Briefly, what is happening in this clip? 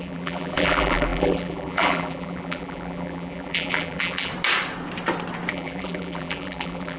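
Kitchen things set down and handled on a stone countertop, scattered knocks and clicks.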